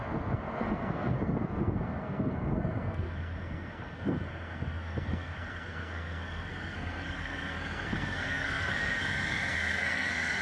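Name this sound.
train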